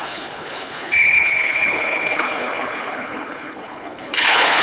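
Ice hockey game in an arena: a clear ringing tone starts about a second in and fades out over about two seconds. Near the end a sudden rise of broad rink noise follows.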